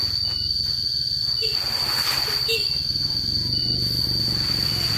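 An insect's steady high-pitched buzz over a low steady hum, with two swishing strokes of a rake drawn through drying rice grain on a tarp, about two seconds in and again near the end.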